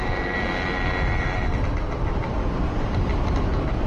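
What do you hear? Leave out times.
Steady wind rumble on the microphone and road noise from riding a bike down a city street.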